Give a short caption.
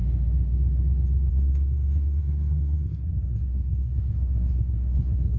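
The 1966 Ford Fairlane 500's Holley Sniper-injected 351 V8 running steadily, heard inside the cabin as a loud, low rumble.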